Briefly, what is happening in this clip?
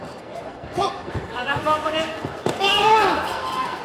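Live taekwondo sparring in an arena.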